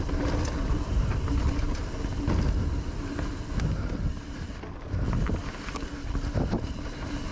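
Kona Hanzo hardtail mountain bike riding a dirt forest singletrack: tyres rolling over dirt and roots under a steady rumble, with sharp clicks and knocks from the bike several times.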